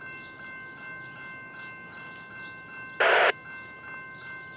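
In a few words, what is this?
crossing bell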